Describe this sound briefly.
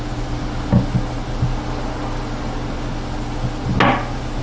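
Kitchen work at a wooden cutting board.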